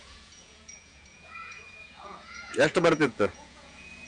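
An elderly woman's voice, low and faint at first, breaking into a short, loud, quavering wail about three seconds in.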